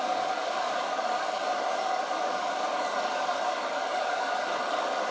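The engine of a radio-controlled model F-15 jet running steadily on the ground: a loud, even rushing whine with a held tone.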